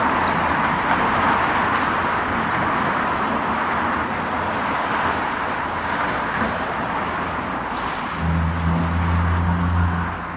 Queens University, Belfast, UK - Queens University Belfast
Recording in front of the local university, space is calmer, windy, and less commotion in the area. This is five days after the new Lockdown 2 in Belfast started.
Northern Ireland, United Kingdom, 21 October, 19:02